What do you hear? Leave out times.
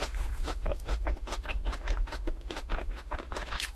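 Crunching and chewing of deep-fried, breadcrumb-coated rolls: bite after bite of crisp crust, one crackly crunch after another.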